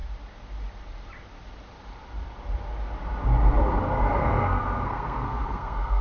Utena, Lithuania, under the viaduct
conventional omni mics plus contact mic